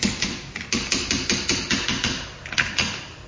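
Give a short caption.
Plastic fashion dolls handled and posed by hand.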